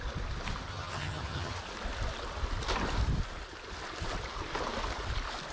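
Water rushing and gurgling through a fresh breach in a beaver dam, with wind buffeting the microphone. A few knocks and scrapes come as a long-handled tool works sticks and mud in the gap.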